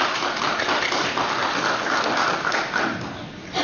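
Audience applauding: many hands clapping in a dense patter that dies away about three seconds in, followed by one short sharp sound near the end.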